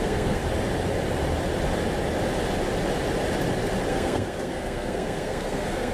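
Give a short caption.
Heavy rain drumming on a car's roof and windshield, heard from inside the moving car, with a low road and engine rumble beneath.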